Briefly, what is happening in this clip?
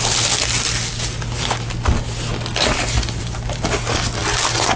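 Plastic wrappers of Bowman baseball card packs being torn open and crinkled by hand, with irregular crackles and sharp clicks, along with some cardboard box handling.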